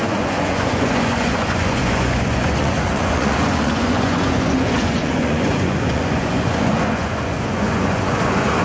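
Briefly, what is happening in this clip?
Street traffic at a busy intersection: car, truck and bus engines running as vehicles pass close by. Their engine notes rise and fall over a steady rush of road noise.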